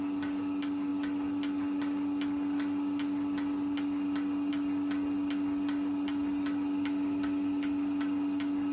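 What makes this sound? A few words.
milking machine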